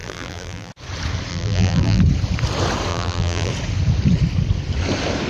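Wind buffeting a phone microphone in low rumbling gusts over a steady outdoor hiss of wind and water, with a brief drop-out about half a second in.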